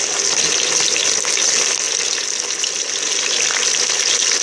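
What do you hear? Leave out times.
Whole mackerel frying in hot oil in a wok: a steady sizzling hiss.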